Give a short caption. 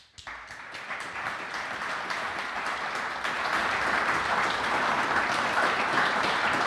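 Audience applauding.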